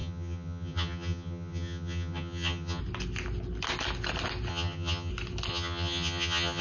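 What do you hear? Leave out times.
Rustling, crinkling and tearing of packaging with scattered small clicks and taps, over a faint steady hum.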